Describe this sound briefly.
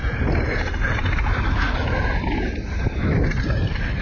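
Mountain bike descending a dirt trail, heard from a bike-mounted or helmet camera: continuous wind rush over the microphone with the tyres rumbling on dirt and the bike rattling.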